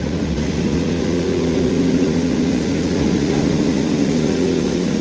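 Car engine running steadily at low revs, heard from inside the cabin, as the car drives slowly through floodwater. A constant hiss of water runs under the engine note.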